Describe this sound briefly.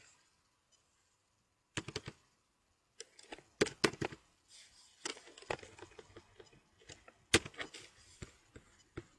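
Typing on a computer keyboard.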